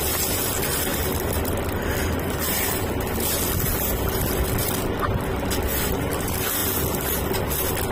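Soft handling noise of a plastic-gloved hand mixing rice in a styrofoam food box, with a small click about three and a half seconds in, over a steady background hiss and low hum.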